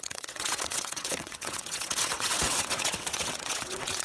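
Shiny metallic foil gift wrap crinkling and tearing as a dog rips at it with its mouth and a hand pulls at the paper, a dense run of quick crackles throughout.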